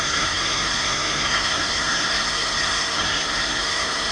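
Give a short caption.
Airbus A350-900's Rolls-Royce Trent XWB jet engines running with a steady high-pitched whine and hiss during pushback.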